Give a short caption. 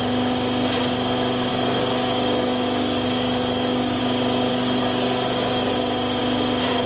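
Hydraulic press running with a steady hum and a high whine as its ram crushes a thick stack of paper.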